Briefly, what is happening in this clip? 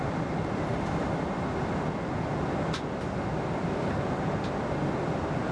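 Steady cabin noise inside a Boeing 747-400 airliner: an even rush of air and engine drone, with a faint steady high whine and a few small clicks.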